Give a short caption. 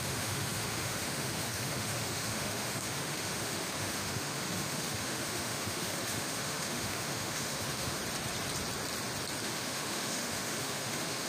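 Steady tropical rain falling on the jungle: an even hiss with scattered faint drop taps.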